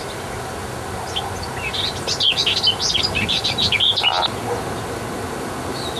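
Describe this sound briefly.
A songbird singing in quick twittering phrases.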